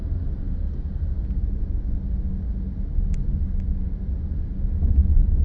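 Low, steady rumble of a car's engine and tyres heard from inside the moving car's cabin, growing a little louder about five seconds in.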